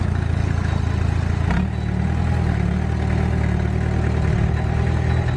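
Small crawler bulldozer's diesel engine running steadily, its note shifting about one and a half seconds in.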